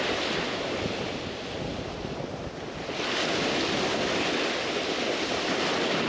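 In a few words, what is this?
ocean waves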